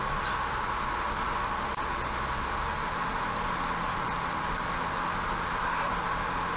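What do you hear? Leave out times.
Steady road and engine noise inside a car cruising at about 72 km/h on a highway.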